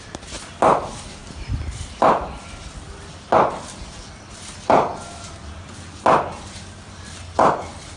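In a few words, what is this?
cricket bat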